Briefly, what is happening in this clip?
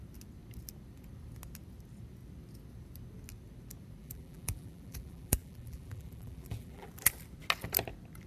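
Hook pick and tension wrench working in the cylinder of an Ace 40mm laminated steel padlock as it is being picked: faint metallic scrapes and scattered small clicks.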